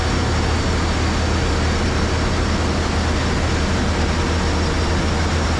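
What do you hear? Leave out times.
Large inline multi-cylinder marine diesel main engine of a river passenger launch running, heard close up in its engine room. The sound is loud and steady, with a strong low drone and a thin high whine over it.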